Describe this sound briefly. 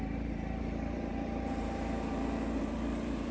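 John Deere 425 lawn tractor's Kawasaki liquid-cooled V-twin engine running steadily.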